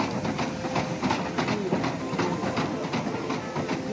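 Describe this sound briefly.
Vertical-boilered 'Coffee Pot' steam locomotive on the move, its exhaust chuffing in a quick, even beat over a steady hiss of steam.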